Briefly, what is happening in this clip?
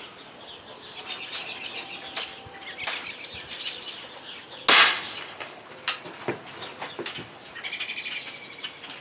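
Small birds chirping in short bursts.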